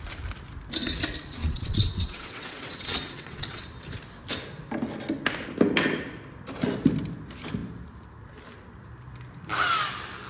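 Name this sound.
wood and tools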